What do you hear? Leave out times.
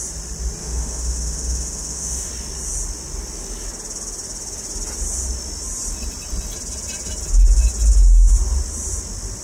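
A faint, steady, high-pitched chorus of insects, broken by a few low rumbles.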